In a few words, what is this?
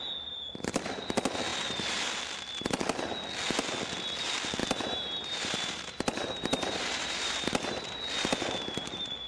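firework barrage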